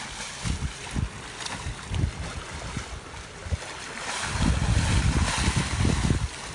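Wind gusting on the microphone over sea water washing against a ship's bow. About four and a half seconds in, a louder rush of splashing water lasting about two seconds as a sea lion heaves itself out of the water onto the bulbous bow.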